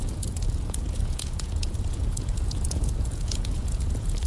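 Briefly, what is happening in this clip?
Crackling fire: irregular sharp pops and snaps over a low, steady rumble.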